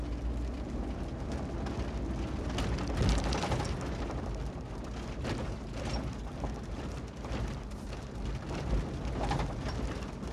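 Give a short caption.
Cabin noise of a Kia 4x4 driving over a rocky gravel road: a steady low rumble of tyres and suspension under the engine.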